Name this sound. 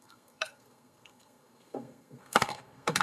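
kitchen tap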